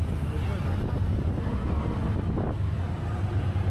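Auto-rickshaw (tuk-tuk) engine and road noise heard from inside the cab while it drives through traffic: a steady low rumble, with some wind on the microphone.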